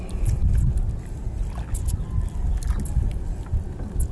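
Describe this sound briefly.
Fishing line being hauled in hand over hand, with scattered light clicks and rustles over a steady low rumble.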